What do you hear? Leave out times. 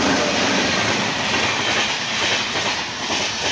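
An electric express train sounds its horn as it approaches.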